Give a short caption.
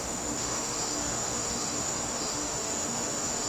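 Crickets singing in a steady chorus: a continuous high trill.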